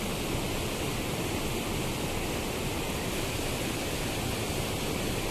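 Shallow stream water rushing and splashing over rocks, a steady even rush.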